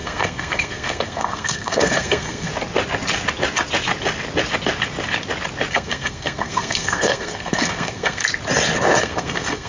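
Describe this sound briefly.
Close-miked eating: chewing and biting on seafood skewers and dumplings, with occasional clinks of spoon and skewers on the dishes.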